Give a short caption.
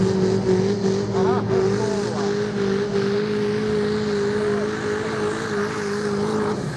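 Engine of a tractor-pulling competition vehicle running loud at steady high revs during a pull, its pitch holding level for most of the time.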